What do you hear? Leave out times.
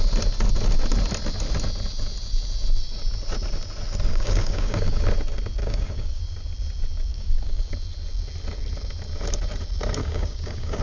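Traxxas TRX-4M micro rock crawler climbing: a faint high whine from its motor and geartrain that rises and falls with the throttle. Scattered taps and scrabbling come from the tires and chassis against the rocks.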